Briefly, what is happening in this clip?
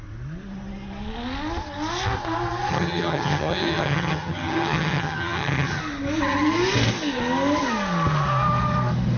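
Drift cars' engines revving hard on and off the throttle, the pitch climbing and dropping again and again, with tyres squealing as they slide through the corner.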